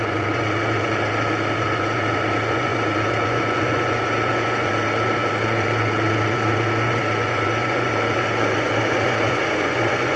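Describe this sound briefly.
Motorcycle engine running at road speed under wind and road noise.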